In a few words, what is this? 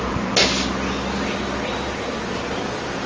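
sharpening stone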